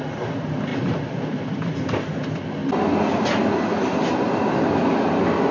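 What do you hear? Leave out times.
Passenger train running at speed, heard from an open carriage window: a steady rolling rumble with a few clicks of the wheels over rail joints.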